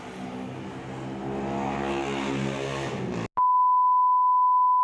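A vehicle engine drawing closer and growing louder, cut off about three and a half seconds in by a loud, steady single-pitch beep: the 1 kHz test tone of a TV colour-bar screen.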